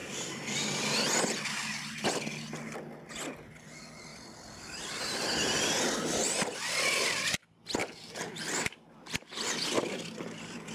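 R/C monster truck's motor and gears whining, rising and falling in pitch as it accelerates and slows, with its tyres scrabbling on loose dirt. The sound cuts out briefly twice near the end.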